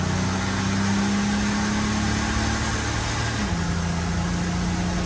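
Cummins turbo-diesel engine of a 2006 Ram 2500 running steadily at cruise, heard from inside the cab over a steady rush of road and wind noise. The engine note drops slightly a little over halfway through.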